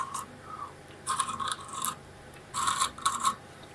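Motorised faders on an Allen & Heath dLive console whirring in three short bursts as they slide on their own, driven remotely from another console.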